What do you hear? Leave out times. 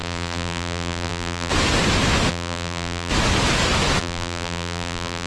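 Rushing water of a waterfall and rapids: a steady, even roar.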